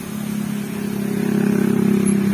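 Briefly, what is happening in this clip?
Traffic on a steep hill climb.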